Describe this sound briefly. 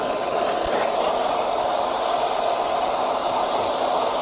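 Small electric blower of a homemade smoke generator running steadily with an even whirring hiss.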